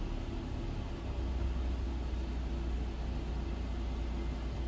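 Steady road and engine rumble heard inside the cabin of a moving passenger van.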